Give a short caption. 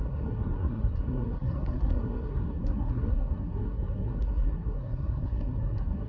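Steady road and engine rumble inside a moving car. Two bursts of radio static cut in and out abruptly over it.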